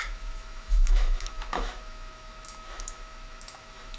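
Clicks and handling bumps from a small handheld object being fiddled with close to the microphone: a sharp click just after the start, a dull bump about a second in, then two more clicks. A faint steady whine runs underneath.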